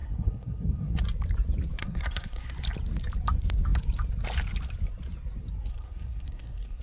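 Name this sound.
fishing net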